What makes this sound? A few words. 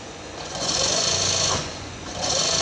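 sewing machine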